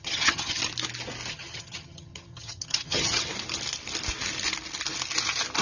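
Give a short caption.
Plastic wrapper of a trading-card cello pack crinkling and tearing as it is ripped open by hand.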